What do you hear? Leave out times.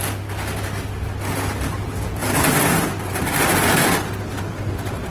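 Rapid mechanical rattling from a workshop power tool.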